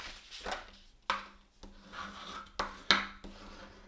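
Cardstock being folded and creased with a bone folder and the hand, heard as a series of short paper-rubbing strokes about half a second apart.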